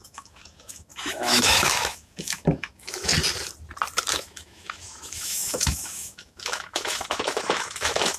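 MRE plastic packaging being handled: irregular bursts of crinkling and tearing, with a few sharp clicks.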